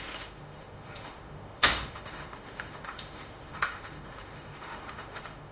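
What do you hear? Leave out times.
A flexible ruler being handled and laid down on paper on a workbench: scattered rustles and light clicks.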